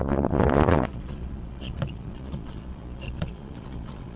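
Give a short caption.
A car moving slowly across a snowy parking lot: a steady low rumble of engine and tyres.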